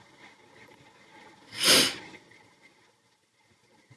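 A single short rush of breath from a person close to the microphone, about two seconds in, over faint background.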